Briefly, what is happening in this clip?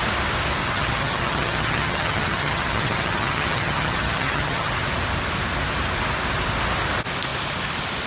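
Steady rain falling on a wet road, a continuous hiss.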